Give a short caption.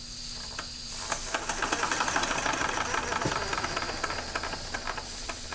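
Circa-1909 Bing live-steam boiler and small horizontal steam engine.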